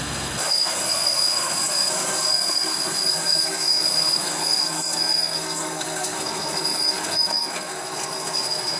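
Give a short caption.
Tracked grapple skidder at work: its diesel engine runs under a high, steady squeal and gliding squeals from its steel tracks as it drags a log.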